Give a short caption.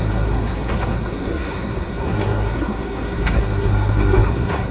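JCB 3DX backhoe loader's diesel engine running as the backhoe arm digs and swings, its hum rising and falling with the load. Scattered short knocks and clatter of the bucket and soil.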